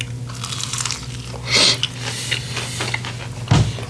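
Two people biting into and chewing crunchy breaded boneless chicken wings. The chewing is faint, with a brief crunch about two seconds in and a short, sharp knock near the end.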